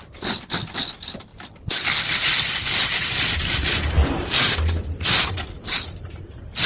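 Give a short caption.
Hand chain hoist being worked.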